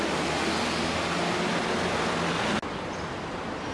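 Steady loud rushing noise with a faint low hum under it, which drops abruptly to a quieter hiss about three seconds in, as at a cut.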